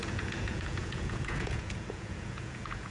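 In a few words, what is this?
wire on bowl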